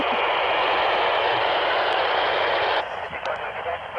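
FM radio receiver hiss from the satellite downlink, a loud steady rush of static through the transceiver's speaker that cuts off abruptly about three seconds in. A faint voice then comes through the radio.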